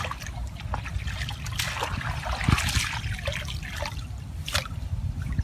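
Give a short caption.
Water splashing and sloshing.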